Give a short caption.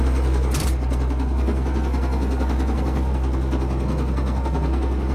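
Komatsu WA180 wheel loader's diesel engine running steadily, heard from inside the cab; the engine has a rod knock and is taken to be finished.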